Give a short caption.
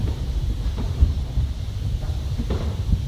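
Scattered sharp slaps and thuds of gloved punches and shin-guarded kicks landing during sparring, about half a dozen spread irregularly, over a steady low rumble and hiss.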